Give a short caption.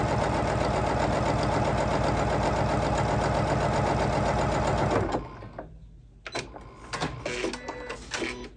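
Computerized sewing machine stitching a seam: after a few light clicks.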